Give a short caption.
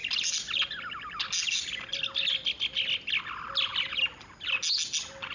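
Birds chirping and twittering continuously: many short, high calls following one another rapidly throughout.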